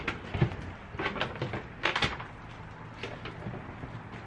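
Knocks, scrapes and clatter of stored household items being shifted by hand, as a small wooden stand with metal legs is worked free from among plastic totes and furniture; the sharpest knocks come about two seconds in.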